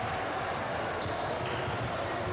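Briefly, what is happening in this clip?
Basketball game play in a gym: a ball dribbling on the hardwood court amid a steady din of voices, with short high squeaks scattered throughout.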